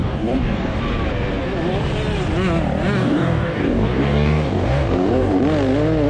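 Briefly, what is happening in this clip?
2024 KTM 250 SX two-stroke single-cylinder engine revving hard under racing load.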